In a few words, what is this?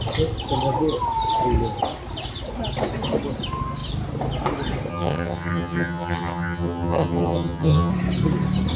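chicken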